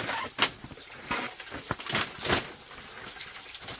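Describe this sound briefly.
A steady, high-pitched drone of insects.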